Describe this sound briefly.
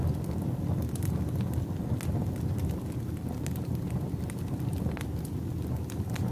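Wood fire burning: a steady low rumble with irregular sharp crackles and pops from the burning firewood.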